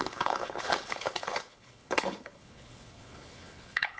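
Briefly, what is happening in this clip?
Light metallic clicks and taps as Delphi knock sensors are handled and set into the bores of an LS engine's metal valley pan cover.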